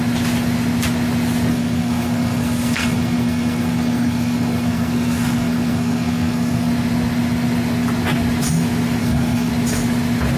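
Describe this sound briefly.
A steady low hum, with a few short scattered clicks and knocks over it.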